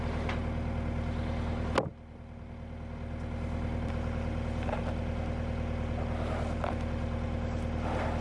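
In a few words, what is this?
track loader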